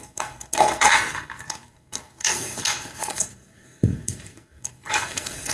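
Hard plastic clicks and clatters as a rechargeable stick battery pack is pulled out of a toy RC car's plastic battery bay and handled. The knocks come as a loose scatter of separate taps over several seconds, with short pauses between them.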